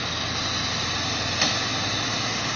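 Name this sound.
truck engine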